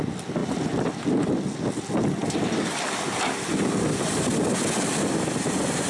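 Amphibious tour bus driving down a ramp into a river, its engine running under heavy wind noise on the microphone, with a rushing splash of water in the second half as it ploughs in.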